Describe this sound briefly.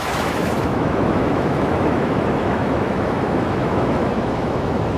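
Seaside wind and surf as a steady rushing.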